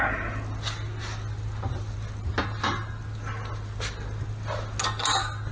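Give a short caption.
Metal clinks and knocks from handling the Harley 5-speed transmission's steel main shaft and gears.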